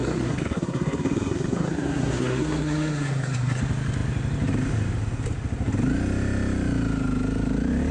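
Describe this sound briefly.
Dirt bike engine running as it is ridden along a trail, its revs rising and falling several times as the throttle is opened and eased off.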